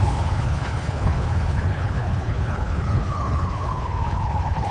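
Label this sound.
siren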